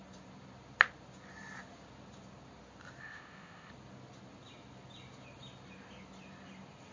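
A kitchen knife knocks once, sharply, on a cutting board about half a second in, as a boiled egg is cut through. Behind it there is a low steady hum and faint bird chirps.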